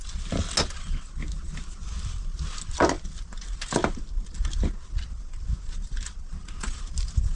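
Loose stones and earth being moved by hand: scattered clicks and scrapes of rock on rock, with a sharp knock about two and a half seconds in.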